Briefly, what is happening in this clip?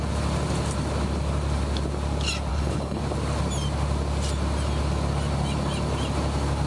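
A fishing boat's engine running steadily under way, a loud, even low drone, with wind and rushing water over it. A few faint, short, high squeaks come now and then.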